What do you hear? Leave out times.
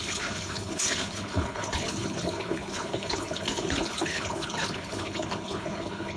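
Tap water running into a metal colander of chopped cabbage in a stainless-steel sink as the leaves are rinsed by hand. There are a few sharp knocks.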